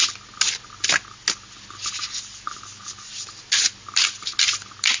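A deck of tarot cards being shuffled by hand, the cards giving sharp, short snaps: a few in the first second and a half, then a quicker run of them near the end.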